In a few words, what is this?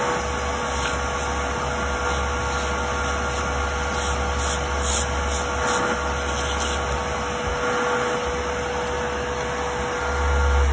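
dust collector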